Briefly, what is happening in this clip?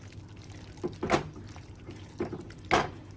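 A silicone spatula stirs fresh cream into a thick chicken curry in a metal kadai, making about half a dozen short stirring strokes and scrapes against the pan.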